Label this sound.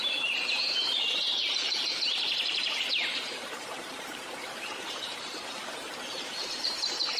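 birds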